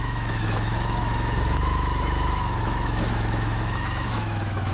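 Motorcycle engine running steadily at low revs, a low hum with a thin whine above it.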